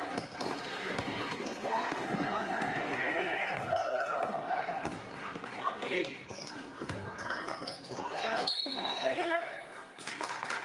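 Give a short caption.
Live basketball game in a gym: the ball thudding as it is dribbled on the court floor, with players and spectators calling and shouting over one another throughout.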